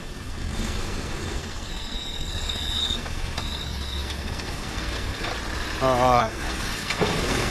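Argo amphibious ATV's engine running with a steady low drone as the vehicle creeps down a steep sand dune. A thin high whine sounds for about a second a little after one and a half seconds in.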